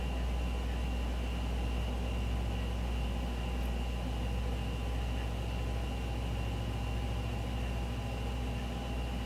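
Steady low hum with light hiss and a faint high whine, unchanging throughout: the background noise of the recording room and equipment.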